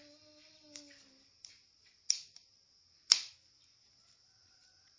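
Charcoal fire crackling under maize cobs roasting on a wire grill: two sharp cracks a second apart near the middle and a few fainter crackles, over a steady high-pitched drone. Near the start, a short steady-pitched call of about a second and a half, like a chicken's.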